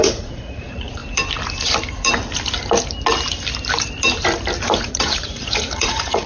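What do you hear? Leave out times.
Wooden chopsticks stirring seasoned raw pork in a glass bowl.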